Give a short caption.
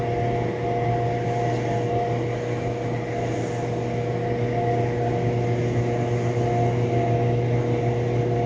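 A low, steady hum with a few faint, higher steady tones over it.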